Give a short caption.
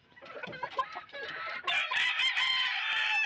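Gamefowl rooster crowing.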